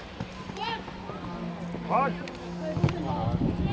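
Shouts and calls from players and spectators at an outdoor football match, with a few sharp thumps of the ball being kicked, the loudest about three seconds in.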